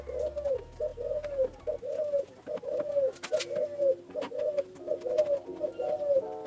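A bird calling over and over, about two short rising-and-falling calls a second.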